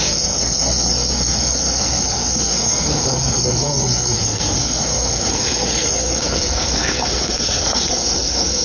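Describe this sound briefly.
Steady, high-pitched drone of forest insects.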